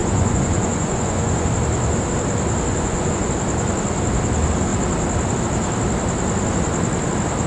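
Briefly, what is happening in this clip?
Steady low outdoor rumble on a stormy night, with a constant thin high-pitched tone over it and no distinct thunderclap.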